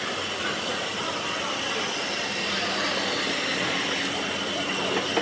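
Airport terminal concourse ambience: a steady hum of ventilation with faint background chatter of travellers, and one short sharp tick just before the end.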